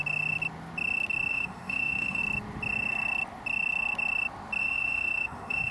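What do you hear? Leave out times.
Italian tree cricket (Oecanthus pellucens) singing.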